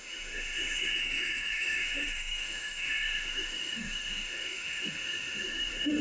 Crane Boom, Zombie Trail, Missouri, USA - Crane Boom
Contact mic attached to a metal lattice boom of a crane abandoned in the woods. The boom is approximately 30 feet long partially suspended above ground. Trees and other plants grow up through the lattice. The wind blows branches and leaves across the boom.